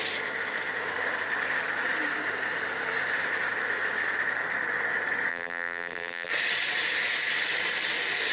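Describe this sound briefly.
Raw-banana kofta curry simmering in a non-stick kadai: thick tomato gravy bubbling and sputtering with a steady crackle as it cooks down.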